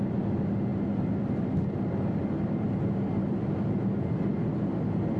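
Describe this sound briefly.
Inside the cabin of a Boeing 747-400, its four GE CF6-80C2B1F engines at takeoff power through the takeoff roll and climb-out: a loud, steady, dense rumble.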